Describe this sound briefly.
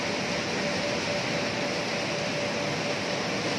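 Cashew nut processing machinery running: a steady, even machine noise of conveyors and grading rollers carrying nuts, with a faint steady tone.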